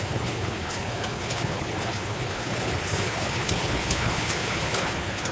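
Road traffic heard from a moving sightseeing bus: a steady wash of city traffic noise over the low, even hum of the bus's engine.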